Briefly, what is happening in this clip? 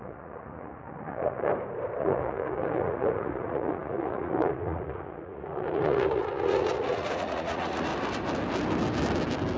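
F-16 fighter jet flying a display pass, its engine noise a ragged, crackling roar.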